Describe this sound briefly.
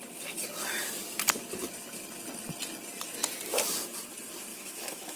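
Scattered clicks and knocks of plastic dolls and dollhouse pieces being handled.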